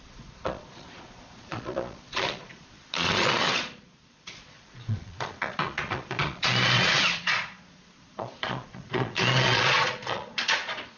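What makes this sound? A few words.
impact wrench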